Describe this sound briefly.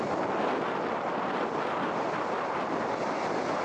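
Four-turboprop Airbus A400M taxiing, its engines and propellers making a loud, steady rushing drone.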